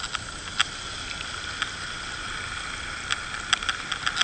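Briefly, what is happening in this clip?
Underwater sound heard while trolling: a steady high whine, typical of the boat's outboard propeller heard through water, with scattered sharp clicks.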